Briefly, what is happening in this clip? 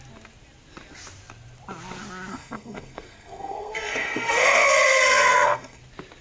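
Chickens clucking softly.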